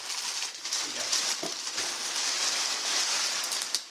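Steady crinkling, rustling noise with scattered small crackles, like paper or fabric being handled close by. A brief faint voice sound about one and a half seconds in.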